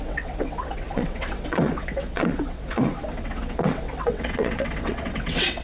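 Footsteps coming down a wooden staircase, a step roughly every two-thirds of a second for a few seconds.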